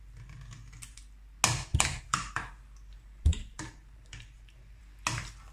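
Serving spoon stirring a thick stew in a stainless steel pot, knocking and scraping against the pot's side in a handful of irregular clicks, the sharpest about one and a half and three seconds in.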